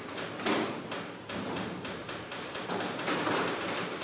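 A cloth rag wiping around the head studs and bolts on a Ferguson TEA20 engine block to clean off excess Loctite: a scuffing rub that swells about a second in and again past three seconds, with many light clicks and taps of metal.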